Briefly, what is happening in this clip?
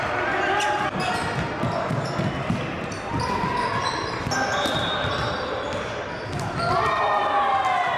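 Basketball game on a hardwood gym floor: a ball bouncing and players shouting to each other, with repeated sharp strikes throughout.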